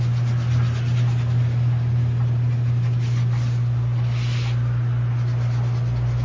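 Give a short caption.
A stiff-bristled brush scrubbing in small circles on the edge of a painted board during dry-brush shading.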